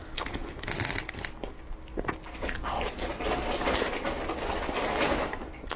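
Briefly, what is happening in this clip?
Close-miked eating of a whipped-cream layer cake: wet mouth clicks and smacks while chewing soft sponge and cream, with a metal spoon scooping through the cake.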